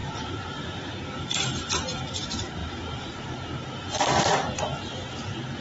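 Fischer's lovebird moving in its cage after a bath: a few faint clicks, then a brief rustle of feathers about four seconds in, lasting half a second.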